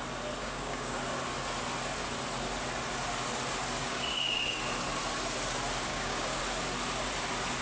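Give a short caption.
Steady street noise of motor vehicles.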